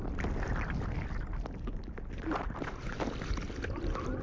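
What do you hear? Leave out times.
Rushing, churning whitewater and heavy wind buffeting on a helmet-mounted camera's microphone as a kayak drops down a 101-foot waterfall and plunges into the water, with splashes.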